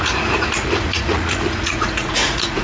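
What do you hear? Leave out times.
Biting and chewing a homemade fried chicken leg covered in cheese sauce: many sharp mouth clicks and crackles.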